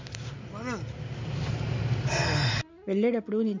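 Car idling, heard from inside the cabin as a steady low hum, with a short vocal sound about a second in. The hum cuts off suddenly near the end, and a woman's voice follows.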